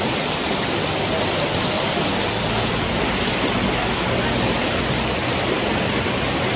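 Shallow river rushing over rocks and small cascades: a steady, even rush of water.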